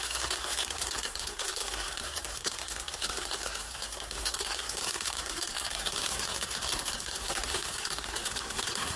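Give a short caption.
Hail pelting a car windshield: a dense, continuous rattle of small hard hits, with a low hum underneath.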